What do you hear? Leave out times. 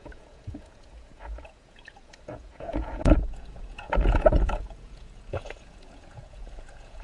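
Muffled underwater sound through a waterproof camera housing: irregular swells of water noise and movement, with a few sharp knocks.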